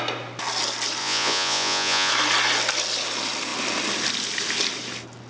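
Water running at a salon shampoo sink, a steady rush that starts abruptly about half a second in and stops about five seconds in.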